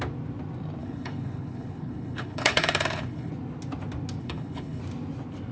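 Light clicks and taps of hands working at the back of a Lenovo ThinkCentre M900 desktop's metal case as its top cover and rear screw are refitted, with a brief metallic rattle about two and a half seconds in.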